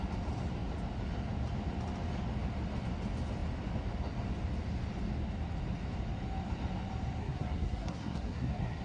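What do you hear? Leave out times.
Osaka Metro Chuo Line subway train running through a tunnel, heard from inside the front car: a steady low rumble of wheels on rail, with a few sharp clicks.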